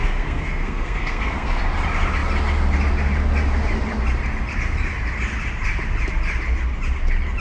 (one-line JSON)
{"title": "trees around national library, NUK, ljubljana - at dusk", "date": "2014-01-22 17:31:00", "description": "birds in tree crowns at the time of sun dispersing into electric lights, passers by, bicycles, buses, steps, instruments from behind windows, microphones wires ...", "latitude": "46.05", "longitude": "14.50", "timezone": "Europe/Ljubljana"}